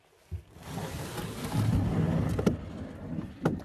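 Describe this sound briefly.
A kevlar canoe being paddled: uneven swishes of paddle strokes in the water, with a few sharp knocks.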